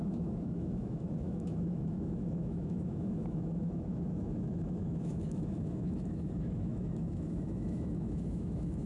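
Inside the cabin of an Airbus A319 on the ground, the steady low hum of its CFM56 engines running with no spool-up.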